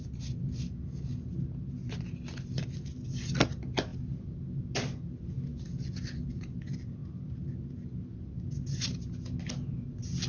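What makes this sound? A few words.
booster pack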